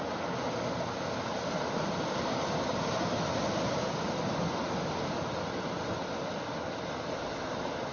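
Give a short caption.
Steady rumble of a wooden fishing boat's engine running as the boat motors along, over the noise of choppy water.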